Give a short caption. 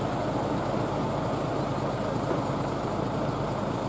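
Road traffic on a rain-wet road.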